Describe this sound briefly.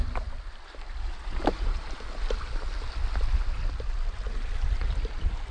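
Wind buffeting the microphone.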